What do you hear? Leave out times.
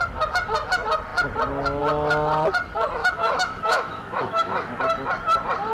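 Canada geese honking.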